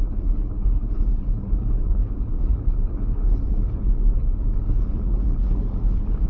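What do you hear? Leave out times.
Road noise inside a moving car's cabin: a steady low rumble from the engine and tyres, with scattered faint clicks and ticks.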